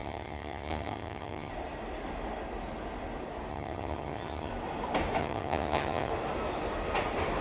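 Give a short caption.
New York City subway train pulling into an underground station.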